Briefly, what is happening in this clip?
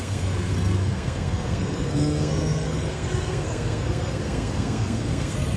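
Busy city road traffic: a steady low rumble of car and bus engines passing.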